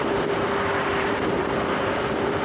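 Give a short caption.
Steady hum with one constant tone over a rushing background noise, with faint, distant firework bangs now and then.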